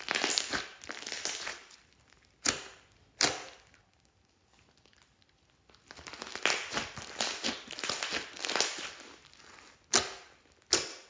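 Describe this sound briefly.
Hands squeezing, kneading and stretching glossy slime mixed with foam beads: crackly, squelchy stretches of sound in bursts, broken by many sharp pops as trapped air bursts, with short quiet pauses between handfuls.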